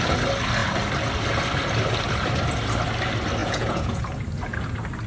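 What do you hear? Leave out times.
Used engine oil mixed with engine flush poured from a drain pan through a funnel into a storage jug.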